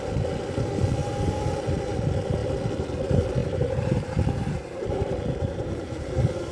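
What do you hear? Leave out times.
Electric dirt bike riding hard: the motor's whine rises and falls with the throttle over a rough low rumble.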